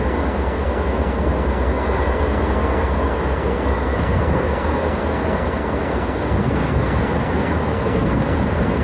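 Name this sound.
freight train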